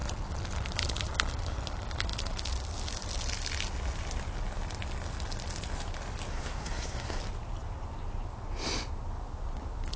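Crackling clicks and crunches of ice and frost as a boot nudges and kicks a mop head frozen into a disc of ice on frosty concrete, busiest in the first four seconds, with one short scrape about nine seconds in.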